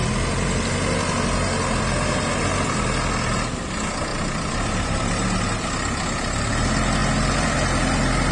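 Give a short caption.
Bull backhoe loader's diesel engine running as the machine drives and works.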